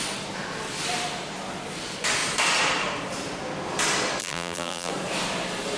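Engine assembly work on a factory line: metal parts and tools knock and clink against an aluminium engine block, with one loud clank about two seconds in and two smaller knocks about three and a half seconds in. Short hisses come and go over a steady workshop background.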